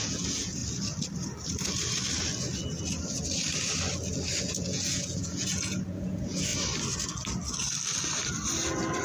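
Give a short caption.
Hardened clumps of dry sand being squeezed and crumbled by hand, giving crunchy, grainy crackles in irregular bursts with scattered sharp clicks as pieces break off.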